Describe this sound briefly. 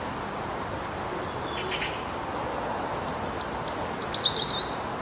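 Small songbirds singing.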